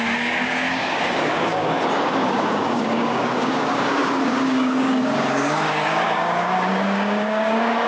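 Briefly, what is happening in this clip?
Lotus Exige S engine revving hard at race pace, its pitch climbing through each gear and dropping at each change or lift.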